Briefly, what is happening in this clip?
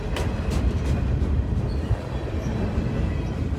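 Freight cars of a CSX manifest train rolling past at close range: a steady rumble of steel wheels on rail, with clicks as the wheels cross rail joints and faint squealing from the wheels.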